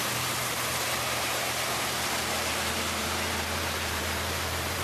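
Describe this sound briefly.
Motorboat engine running steadily under the constant rush of churning wake water.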